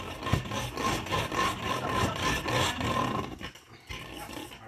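Wooden rolling pin rolled back and forth over whole wheat bread dough on a wooden counter: a rasping rub with each stroke that eases off after about three and a half seconds.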